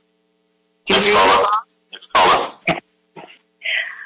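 A person clearing their throat and coughing in several short bursts, heard over a conference-call line.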